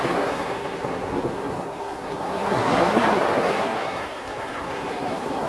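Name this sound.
waves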